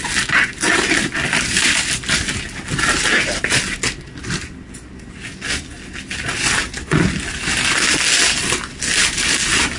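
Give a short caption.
Brown paper parcel wrapping being cut with scissors and torn off by hand.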